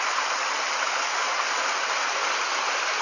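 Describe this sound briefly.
Small woodland waterfall splashing steadily into a rocky pool.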